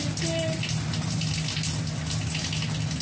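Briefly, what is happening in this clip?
Thin stream of water from a water filter's faucet splashing steadily into a stainless steel sink, with small drips and splashes ticking throughout and a steady low hum underneath.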